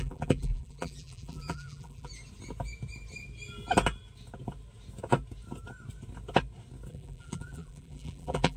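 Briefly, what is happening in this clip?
Screwdriver turning and clicking on the centre screw of a top-loading washing machine's plastic pulsator as the wheel is tightened down: irregular metal clicks and knocks, with a steady low rumble underneath.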